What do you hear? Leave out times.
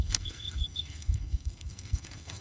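Dry grass rustling and crackling as it is scrunched and twisted by hand into a tinder bundle.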